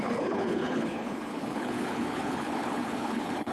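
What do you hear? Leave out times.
JR Kyushu 883 series electric limited-express train running through a curve past the platform: a steady rumble of wheels on rail, with thin squealing tones from the wheels at times.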